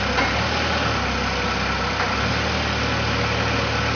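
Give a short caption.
Toyota 30 forklift's engine idling with a steady drone.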